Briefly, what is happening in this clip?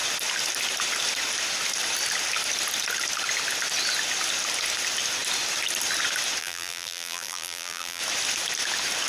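Steady rain falling, a continuous hiss peppered with many small drops ticking on wet leaves and into puddle water.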